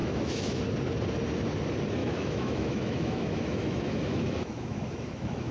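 New York City subway train running away along the elevated steel structure: a steady rumble of wheels on rails that fades, dropping noticeably about four and a half seconds in.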